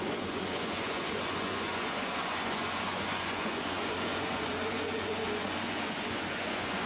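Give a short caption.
Class 769 bi-mode multiple unit running past.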